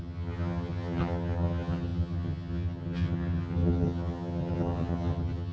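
Wind buffeting the microphone of a skier's action camera while skiing fast through deep powder snow, a heavy steady rumble with surges of snow hissing under the skis as they turn, and a few faint clicks.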